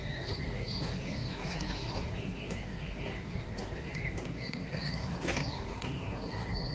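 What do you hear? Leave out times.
Birds singing outdoors.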